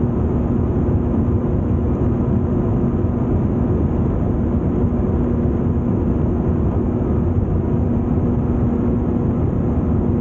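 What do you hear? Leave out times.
Jet ski engine running at a steady cruising speed: an even drone that holds one pitch, over a continuous rush of wind and water spray.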